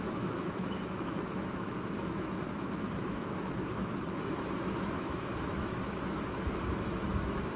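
Steady low rumbling background noise with a faint steady hum underneath, unchanging throughout, and a couple of faint soft ticks.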